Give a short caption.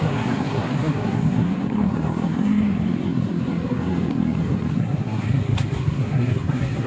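Road traffic with a small motorcycle passing close by.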